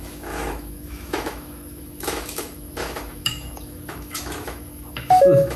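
A metal fork clinking and scraping against a plate of food in faint, scattered taps, a couple of them with a brief ringing ping. Near the end a man gives a short 'Mm' as he tastes.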